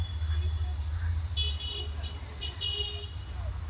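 Steady low street traffic rumble with two short bursts of high, tonal toots, about one and a half seconds in and again near three seconds, typical of vehicle horns.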